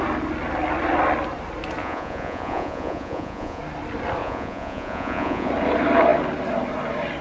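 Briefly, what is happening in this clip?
A steady low engine drone, with voices talking in the background.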